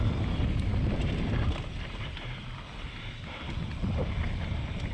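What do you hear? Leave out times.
Mountain bike descending a dirt and gravel trail: wind rushing over the camera microphone and tyres rolling on the dirt, with scattered knocks and rattles from the bike over bumps.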